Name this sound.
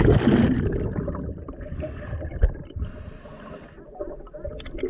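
water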